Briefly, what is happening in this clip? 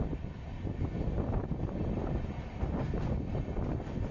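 Magadh Superfast Express passenger coach running at speed, wheels rumbling and clattering on the rails, heard from the coach's open doorway.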